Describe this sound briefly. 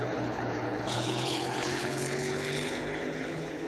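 A pack of NASCAR Cup Series stock cars running flat out around the speedway, their V8 engines a continuous drone.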